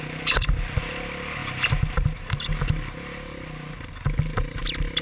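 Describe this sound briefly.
Dirt bike engine revving up and down as it is ridden over a motocross track, heard from a helmet-mounted camera, with many sharp knocks and rumbling through it.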